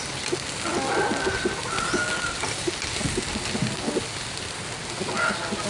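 Beef slices sizzling and crackling on a wire grill over charcoal, with a few sharp clicks of tongs on the grill wire. Birds call in the background.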